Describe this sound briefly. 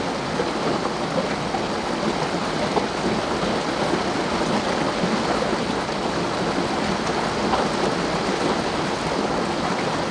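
Small mountain waterfall splashing steadily down the rocks: a constant rushing of water.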